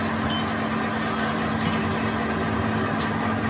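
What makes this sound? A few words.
boring machine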